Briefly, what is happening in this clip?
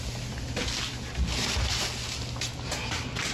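Cooking handling noises at the stove: utensils and containers clicking and knocking.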